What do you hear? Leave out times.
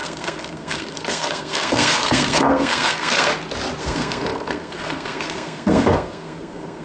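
Plastic bag crinkling and rustling and polystyrene foam packing rubbing as they are pulled off a computer case, with several sharp knocks and a low thump as the case and packing are handled and set down on the table.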